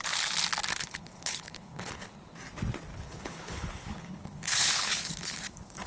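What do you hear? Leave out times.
Mixed birdseed poured into a clear plastic bottle feeder in three rushes.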